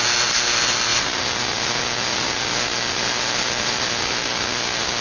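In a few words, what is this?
Tesla coil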